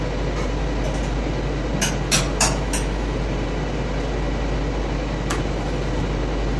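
Steady machine hum, like a ventilation fan, with a few light clicks and knocks as a plastic transfer hose is handled, most of them in a quick run of three or four around two seconds in.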